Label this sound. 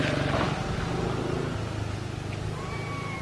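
vehicle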